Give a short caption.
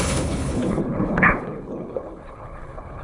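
Car tyre rolling over water-filled balloons and water beads on asphalt.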